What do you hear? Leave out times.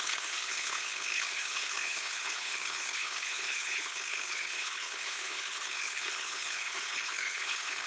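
Angle grinder converted into an electric chainsaw with a bolt-on bar and chain, its motor running while the chain cuts through a tree branch. The motor's pitch repeatedly sags and recovers as the chain bites into the wood, and the sound breaks off briefly a few times.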